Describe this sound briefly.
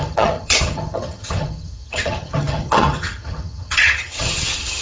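Eggs being cracked with a metal spoon: irregular sharp taps of the spoon on the shells and clinks against a glass bowl, with brief rustling in between.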